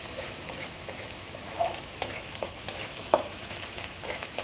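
Chopped vegetables sizzling in oil in a wok on high heat while a spatula stirs them, with scattered clicks of the spatula against the pan.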